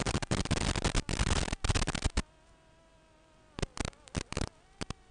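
Loud crackling radio static from an analog FPV video link breaking up: a dense burst for about two and a half seconds, then short separate crackles near the end. Underneath runs a faint steady whine from the quadcopter's motors.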